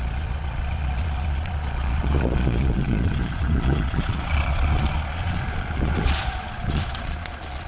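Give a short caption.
Diesel engine of a tractor-mounted sugarcane grab loader running steadily.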